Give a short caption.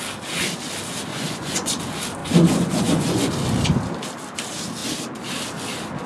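Hands pressing and smoothing foil insulation onto the van's roof panels.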